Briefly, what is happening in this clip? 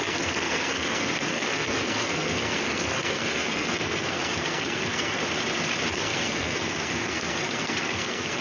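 Steady rain falling, an even hiss with fine ticks of individual drops.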